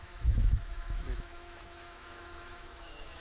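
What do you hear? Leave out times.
DJI Mavic 3 drone flying close overhead.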